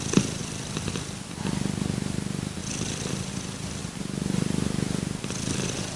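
A domestic cat purring close up, faint but steady. The purr swells and fades with its breathing every two to three seconds, with a soft tick about half a second in.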